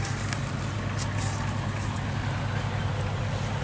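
Iseki 5470 tractor's diesel engine idling with a steady low hum.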